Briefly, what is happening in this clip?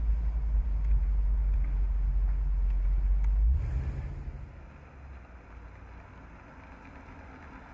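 1979 Rolls-Royce Corniche convertible with its 6.75-litre V8, driving.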